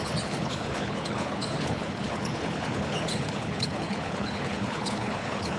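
Live sound of an indoor basketball game: a steady arena crowd din, with the ball being dribbled on the hardwood court and short, high shoe squeaks scattered through it.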